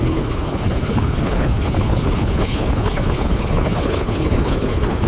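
Steady rush of wind and road noise on a riding motorcyclist's microphone, with the motorcycle running at cruising speed underneath.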